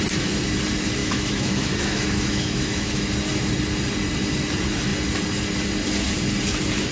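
Steady low background hum and noise, with two faint clicks about half a second and a second in.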